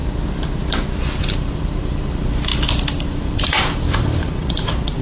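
Scattered clicks of a computer mouse and keyboard at a desk, a dozen or so irregular taps with the sharpest a little before the four-second mark.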